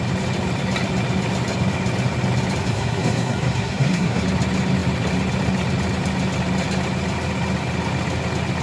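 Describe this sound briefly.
Vehicle engine idling steadily.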